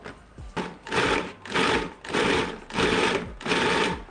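Food processor blending smoked tofu, cashews and coconut cream into a thick paste. The motor runs in about five short pulses, starting about a second in.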